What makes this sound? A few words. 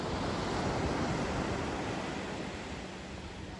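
ocean surf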